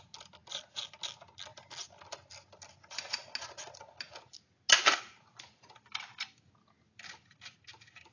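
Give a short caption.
Socket ratchet clicking in a quick run as a 10 mm bolt is backed out of a Briggs & Stratton mower engine's cover.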